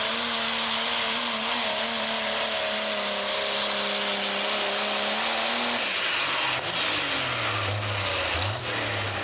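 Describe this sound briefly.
Turbocharged diesel engine of a Ford Super Duty pickup at full throttle, pulling a weight-transfer sled.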